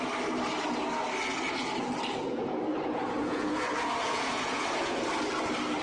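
Field of race trucks running at speed on the oval, a loud, steady roar of many engines blended together.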